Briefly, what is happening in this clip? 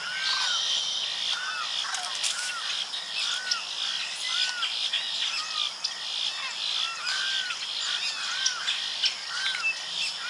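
Outdoor wetland ambience.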